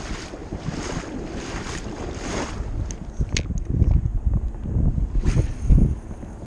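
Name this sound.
wind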